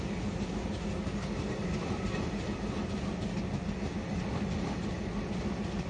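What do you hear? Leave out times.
Passenger coaches of the Mahamana Express rolling past at close range, wheels clattering over the rail joints in a steady clickety-clack over a constant low rumble.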